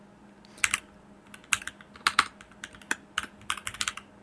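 Computer keyboard typing: a quick, uneven run of key clicks that starts about a second in.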